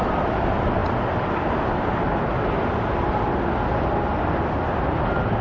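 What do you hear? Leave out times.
Steady road traffic noise from vehicles passing on a busy road.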